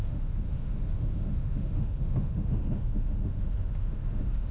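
Steady low rumble inside the cabin of a Mahindra KUV100 driving on an unpaved dirt track: tyre, road and engine noise, with small knocks from the rough surface.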